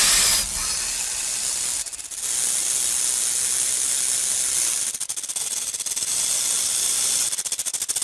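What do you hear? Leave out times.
Rattlesnake shaking its tail rattle: a continuous dry, hissing buzz, the snake's warning signal.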